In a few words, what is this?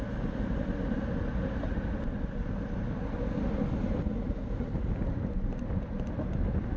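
wind noise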